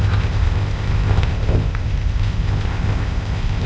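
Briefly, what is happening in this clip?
Steady wind rumble on a bicycle-mounted action camera's microphone while riding, over the crackle of studded winter tyres rolling on snow and ice.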